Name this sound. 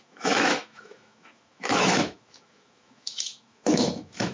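packing tape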